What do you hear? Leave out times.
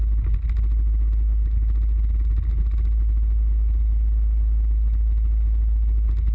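Suzuki Burgman 650 parallel-twin scooter cruising at a steady speed: a loud, even low rumble of wind and engine on the bike-mounted camera mic, with no changes in pace.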